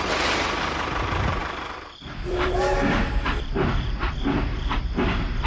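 Toy steam locomotive running on plastic track: a steady hissing rumble, then after a brief drop about two seconds in, a short tone and a run of sharp clicks about twice a second.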